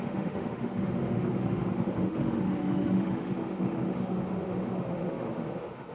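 Many voices humming together in one steady, low drone, the sound of a group pranayama humming breath; it dips briefly near the end.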